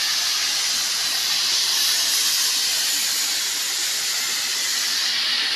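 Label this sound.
steam locomotive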